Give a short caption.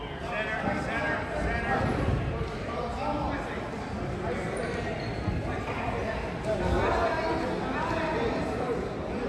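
Referee's whistle blown in short blasts.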